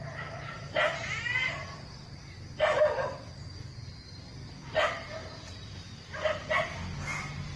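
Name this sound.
dog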